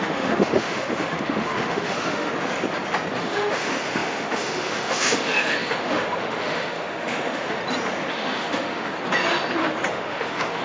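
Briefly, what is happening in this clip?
Freight train of covered grain hopper cars rolling slowly past, steel wheels clicking over the rail joints.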